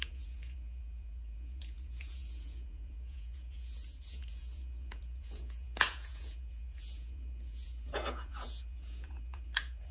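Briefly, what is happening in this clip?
Light plastic clicks and rattles as a Honda HR-V key fob's case halves are handled and pressed together, over a steady low hum.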